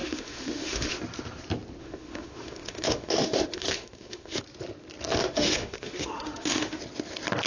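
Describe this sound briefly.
A cardboard shipping box being opened by hand.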